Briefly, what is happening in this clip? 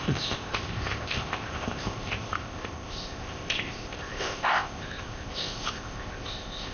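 Close-up eating noises: chewing and scattered small crisp clicks as fingers pick at fried salted fish and bring it to the mouth. A steady high insect drone runs underneath.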